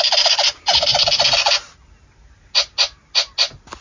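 Battery-operated plush toy rabbit running: two stretches of rapid rattling chatter in the first two seconds, then four short bursts about three seconds in. The toy has only just come to life on fresh batteries and seems to work, though not fully right.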